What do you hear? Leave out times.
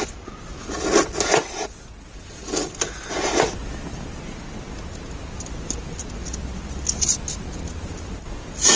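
Kitchen knife chopping tomato on a plastic cutting board.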